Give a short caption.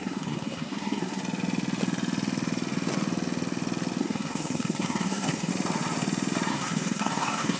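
Small gasoline engine of a walk-behind airless line-striping machine running steadily while it paints parking stripes, with a high hiss above it that comes and goes.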